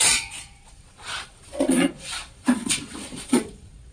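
Metal exhaust tubing and tools being handled on a workbench: about half a dozen short scrapes and knocks, the loudest just after the start.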